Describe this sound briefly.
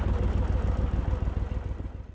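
A 37 hp mud motor on an aluminium flat-bottom boat running steadily at cruising speed, with a fast even pulsing under a dense rush of noise.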